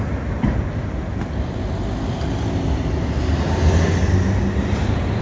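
Low, steady rumble of street traffic, swelling about three and a half seconds in as a vehicle passes.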